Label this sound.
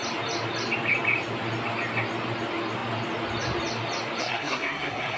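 birds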